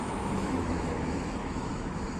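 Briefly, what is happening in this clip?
Street ambience of road traffic.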